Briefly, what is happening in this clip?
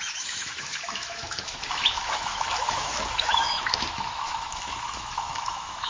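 Water trickling and splashing in a sewer pipe, with rats squeaking high.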